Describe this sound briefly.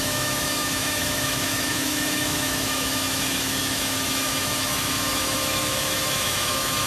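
AXYZ 5018 CNC router running a cut through a particleboard panel: a steady loud rushing noise with a spindle whine in several steady tones, the pitch shifting slightly now and then as the head travels.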